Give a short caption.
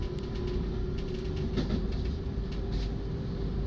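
Running noise of a regional passenger train heard from inside the carriage: a steady low rumble of wheels on rail with scattered clicks from the track, and a steady whine.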